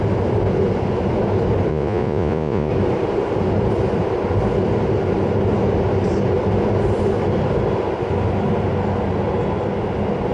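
Yamanote Line electric commuter trains running past on the tracks below, a steady, continuous noise of wheels on rail and running gear.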